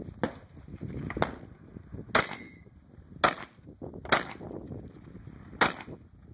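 Pistol firing seven shots at roughly one-second intervals, with a longer pause before the last two; the first two shots are fainter than the rest.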